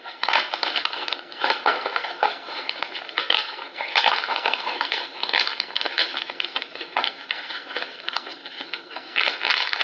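A paperboard snack box being torn open along its opening flap: irregular crackling and tearing of the card, with the foil inner bag crinkling near the end.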